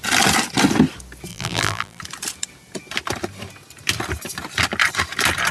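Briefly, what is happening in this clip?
Small plastic Beados beads rattling in a clear plastic bag as it is handled and shaken, in irregular bursts.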